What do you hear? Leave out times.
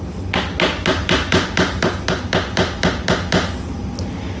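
A plastic measuring spoon scraping faintly through granular potting soil.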